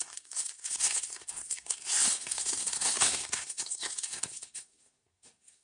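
A trading-card booster pack's foil wrapper being torn open and crinkled as the cards are pulled out. The crackling is loudest in the middle and dies away about five seconds in.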